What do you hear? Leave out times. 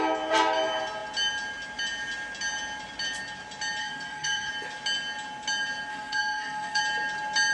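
Diesel locomotive approaching.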